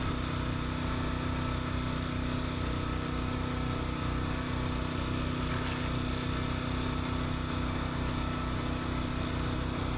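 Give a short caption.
An engine running steadily.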